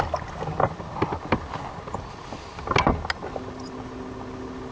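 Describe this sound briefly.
Scattered clicks and knocks of gear being handled on a small fishing boat.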